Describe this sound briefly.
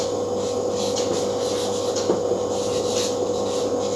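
Marker pen rubbing and squeaking on a whiteboard in many short, irregular strokes as words are written, over a steady background hum.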